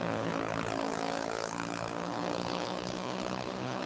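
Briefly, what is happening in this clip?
Briggs & Stratton Animal single-cylinder four-stroke kart engines racing on a dirt oval. The pitch climbs as the karts accelerate down the straights and drops as they back off into the turns, over and over.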